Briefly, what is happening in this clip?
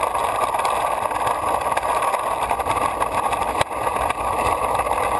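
Longboard wheels rolling fast over a concrete parking-garage floor: a loud, steady rumble that does not let up.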